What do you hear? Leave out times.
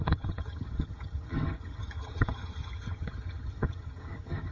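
Scattered knocks and clicks over a low rumble: handling noise from fishing gear being gripped and moved, picked up by a body-worn camera.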